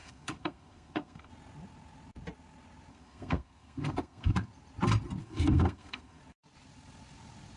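A few sharp clicks, then a run of heavier knocks and thumps, as a car's steel fuel tank and its hose fittings are worked on with pliers and handled by hand.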